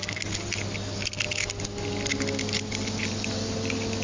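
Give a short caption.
Knife point cutting and scraping through the thin aluminium wall of a beer can: an irregular run of sharp clicks and scratches, over a steady low hum.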